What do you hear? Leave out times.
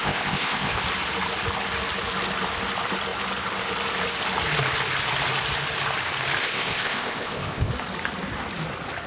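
Muddy floodwater running and splashing over rocks.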